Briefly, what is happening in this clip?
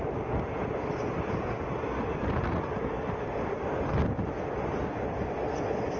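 A passenger train running at speed, heard from inside the coach.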